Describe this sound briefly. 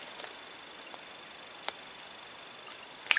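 Insects buzzing steadily at a high pitch.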